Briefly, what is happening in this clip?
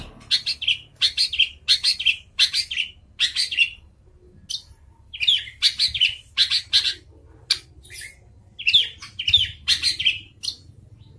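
Long-tailed shrike (cendet) singing: rapid runs of short, sharp, high-pitched chattering notes in phrases broken by brief pauses.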